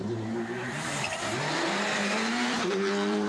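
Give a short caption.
Two rally cars at full speed, one after the other. First a Peugeot 208 Rally4's turbocharged three-cylinder engine revs up and down with quick gear changes and sharp crackling.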